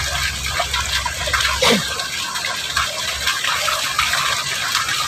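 Water running steadily along a narrow concrete irrigation ditch, with a brief louder sound about one and a half seconds in.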